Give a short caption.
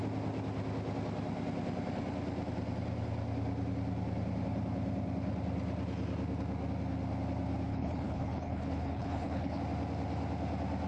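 Chevrolet 350 Vortec V8 idling steadily, its exhaust not yet welded up and only hung loose on the manifolds.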